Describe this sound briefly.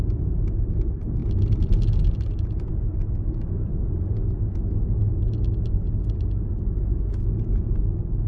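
Steady low rumble of a car driving on the road, heard inside the cabin, with tyre hiss that swells now and then over the rough pavement.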